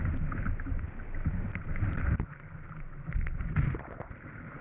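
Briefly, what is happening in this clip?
Whitewater rapids rushing around a kayak, with irregular paddle strokes and splashes as waves break over the boat. The sound is muffled, with a low rumble of water and wind buffeting the camera.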